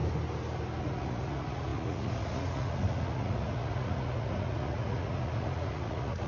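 Steady low droning hum with no change in level, the kind made by a running motor or fan.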